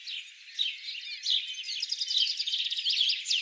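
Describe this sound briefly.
A chorus of small songbirds chirping and trilling, many short calls overlapping without a break, with no low sounds beneath them.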